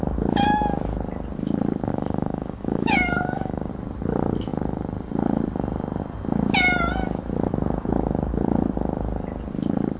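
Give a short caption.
Kittens mewing: seven short, high-pitched mews, each falling in pitch, the last three louder and higher. Under them runs a steady, pulsing low purr.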